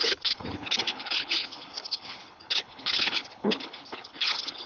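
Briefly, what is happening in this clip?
500-yen coins clinking and scraping as they are picked up, slid and stacked on a wooden table, played back sped up so the clicks come as a rapid, high chatter in bursts with short pauses.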